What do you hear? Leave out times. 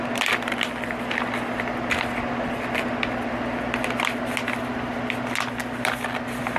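Hands handling the small accessories of a diamond painting toolkit and their packaging: irregular light clicks, taps and crinkles over a steady low hum.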